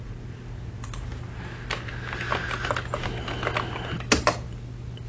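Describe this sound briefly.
Computer keyboard typing and mouse clicking: scattered clicks.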